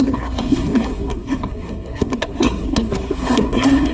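Scattered light clicks and taps of pliers and hands working the plastic Flushmate pressure-assist cartridge, unscrewing it counterclockwise from the pressure vessel.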